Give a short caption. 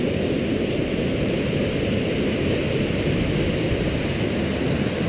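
Steady rush of a rocky mountain stream tumbling down a small waterfall.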